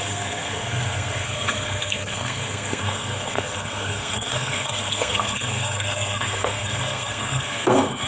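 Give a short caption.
Pork pieces sizzling and simmering in a nonstick pan as the stock reduces, stirred with a spatula, over a low steady hum.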